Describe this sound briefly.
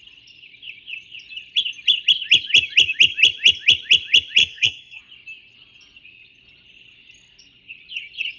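Songbirds chirping steadily.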